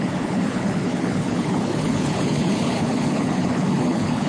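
Steady road noise inside a moving car's cabin: a low, even rumble of tyres and engine while cruising.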